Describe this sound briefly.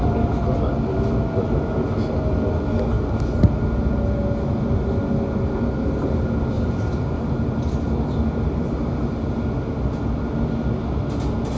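Class 710 electric train heard from inside the carriage, slowing into a station.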